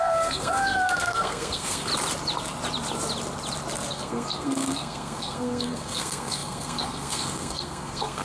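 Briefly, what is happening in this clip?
Chickens clucking.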